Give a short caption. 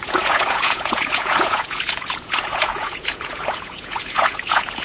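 Irregular splashing and sloshing of shallow muddy water as a barefoot man wades through a puddle and gropes in it with his hands.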